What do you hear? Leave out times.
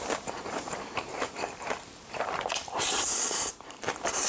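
Close-miked eating of chewy jjolmyeon noodles.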